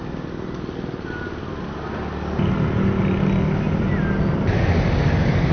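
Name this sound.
wind noise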